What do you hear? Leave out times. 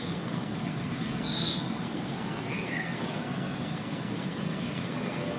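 Outdoor ambience with a bird giving a handful of short, falling chirps, irregularly spaced.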